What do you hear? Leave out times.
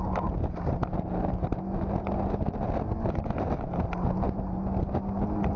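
Honda S2000's four-cylinder engine heard from the open cockpit during a fast autocross run.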